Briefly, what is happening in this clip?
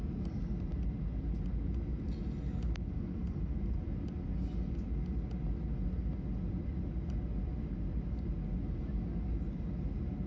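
Steady low rumble inside the cabin of a Boeing 737 taxiing, from its running engines and its wheels rolling over the taxiway, with a few faint clicks.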